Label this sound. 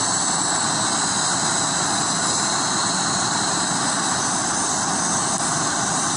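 gas burner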